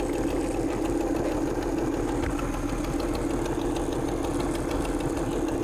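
A boat's outboard motor idling with a steady, even hum.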